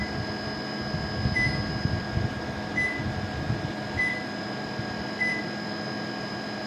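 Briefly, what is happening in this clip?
Panasonic CS-PC5MKJ split air conditioner's indoor unit giving six short single-pitch beeps, each one acknowledging a command from its remote control, over the steady hum and airflow of the running unit.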